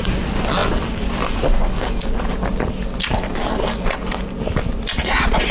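A person chewing a mouthful of crisp raw starfruit (carambola), close to a lapel microphone. The sound is a run of crunches and moist clicks at irregular intervals, a few a second.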